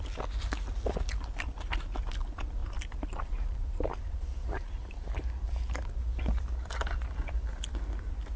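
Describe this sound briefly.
Close-up eating sounds: a person biting and chewing food, with many short wet mouth clicks and smacks scattered irregularly through it. A steady low hum runs underneath.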